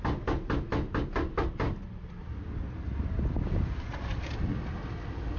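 Rapid knocking on a corrugated sheet-metal gate: about eight quick ringing raps, roughly four a second, over a second and a half. Then low, steady street traffic noise.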